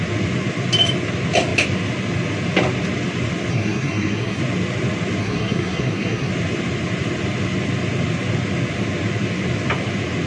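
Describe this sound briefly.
Steady whir of a kitchen extractor fan.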